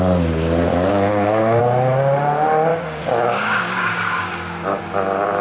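Skoda Fabia's engine revving hard under acceleration, its pitch climbing for about three seconds, then a brief lift with a short tyre squeal as the car brakes and turns, before the engine pulls again.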